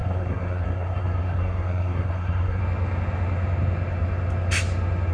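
Bombardier ALP-45A dual-mode locomotive's diesel engines running steadily with a deep hum while the train stands at the platform. A short burst of hissing air sounds about four and a half seconds in.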